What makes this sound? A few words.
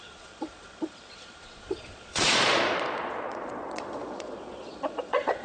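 rifle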